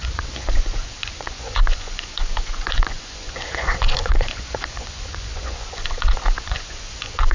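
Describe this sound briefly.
Underwater sound of a camera moving along a stony, shell-covered lake bed: irregular clicks and knocks over a low rumble of water moving past the housing.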